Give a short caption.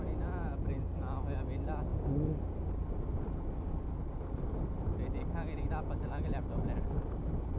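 Single-cylinder Bajaj Pulsar 125 motorcycle running at a steady low cruising speed, under heavy wind buffeting on the microphone.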